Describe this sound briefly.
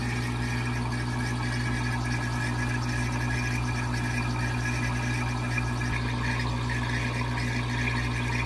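Hang-on-back aquarium filter running: water trickling steadily with a low, constant motor hum.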